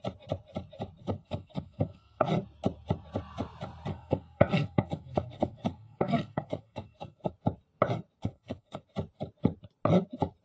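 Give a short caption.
Knife finely chopping garlic on a cutting board.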